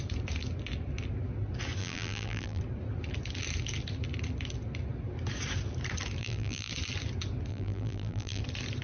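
Bird seed rustling and crunching as fingers scoop it from a plastic tub and press it onto a peanut-butter-coated cardboard tube, in irregular bursts of crackling over a steady low hum.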